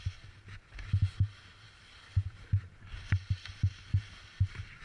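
Skis scraping over hard-packed snow during jump turns, with a dozen or so sharp, dull thumps coming irregularly in clusters as the skis land and the poles plant.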